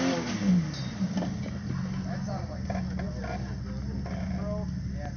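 Jeep engine running steadily at a low pitch, with people talking over it.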